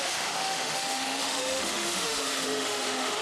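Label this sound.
race car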